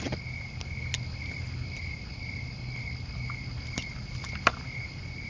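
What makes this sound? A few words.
cricket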